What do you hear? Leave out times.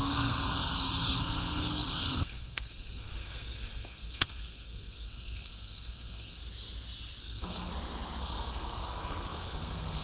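Insects chirping in a steady high-pitched drone, with a few sharp clicks scattered through.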